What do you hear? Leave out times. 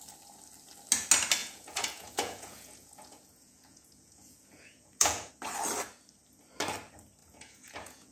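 Steel ladle clinking and scraping against an aluminium kadai while a tomato gravy is stirred. A few single clicks come early.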